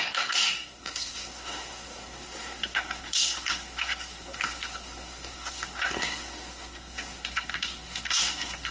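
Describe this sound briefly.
Small metal screws clinking in the hand and clicking against a plastic bracket and aluminium tube as they are pushed into place. The clicks are scattered and irregular.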